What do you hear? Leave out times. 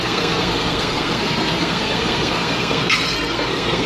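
Steady running noise, typical of the idling diesel engine of a large forklift.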